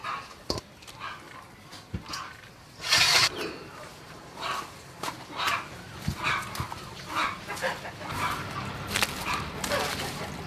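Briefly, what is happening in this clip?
Chickens clucking.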